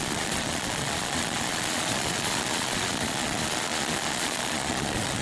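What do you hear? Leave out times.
Trials motorcycle engine running as the bike climbs rock ledges, under a steady rushing noise.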